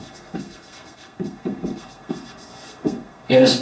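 Marker pen writing on a whiteboard: a run of short, separate strokes as a word is written out.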